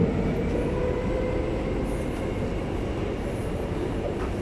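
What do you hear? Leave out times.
Interior sound of an SMRT C751B metro train: a steady hum with a few faint steady tones.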